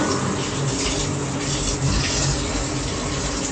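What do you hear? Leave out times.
Covered pot of chicken tinola broth bubbling on a gas burner: a steady, watery rushing sound.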